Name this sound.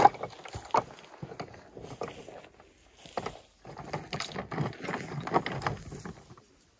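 stones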